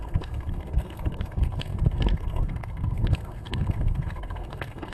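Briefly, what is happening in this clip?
Bicycle rolling over a rough dirt and sand path.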